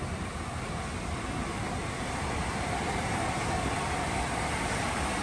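LNER A4 Pacific steam locomotive 60007 Sir Nigel Gresley drawing its train slowly along the platform, a steady noisy rumble that grows louder as it nears.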